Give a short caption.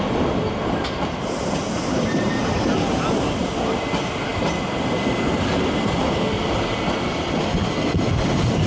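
DB Regio Talent 2 electric multiple unit rolling past on the tracks: a steady rumble of wheels on rail.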